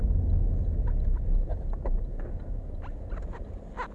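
Low rumble of a moving car's engine and road noise inside the cabin, growing quieter toward the end, with scattered light clicks and ticks.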